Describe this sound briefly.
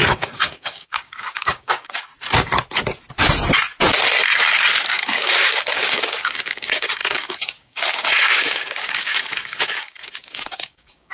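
Small clear plastic snap-lid storage boxes and plastic bags of dried hamster treats being handled: plastic knocking and scraping, a treat bag torn open and crinkled, and hard treat pieces rattling into a box. The sounds come in irregular bursts with short pauses.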